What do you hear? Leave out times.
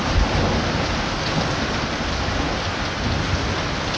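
Hail and rain falling, a steady hiss with scattered small ticks of hailstones striking the ground and paving, and a low irregular rumble underneath.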